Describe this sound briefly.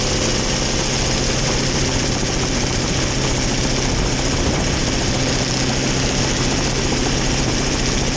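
Small single-seat helicopter running on its skids on the ground: the engine runs steadily and the main rotor turns.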